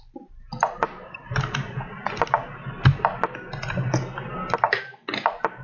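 Scattered sharp clicks at an uneven pace, like a computer mouse and keyboard being used, over a faint low hum.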